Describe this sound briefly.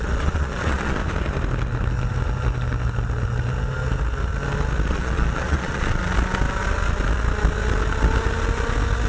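IAME X30 125cc two-stroke kart engine heard onboard at racing speed, its pitch rising and falling as the driver lifts and gets back on the throttle through the corners, with wind noise on the microphone.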